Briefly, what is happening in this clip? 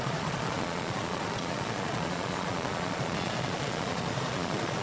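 CNC router running: the spindle's steady high whine sits over a constant rushing hiss.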